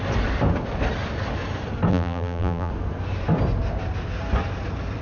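Wheels of the C11 207 steam locomotive and its brake van rolling at walking pace, knocking sharply over rail joints every second or so over a steady low rumble.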